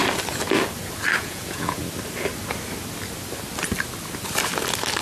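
Jack Russell terrier chewing a piece of chocolate: scattered sharp crunching clicks, a few louder ones in the first second and a half and a denser crackly run near the end.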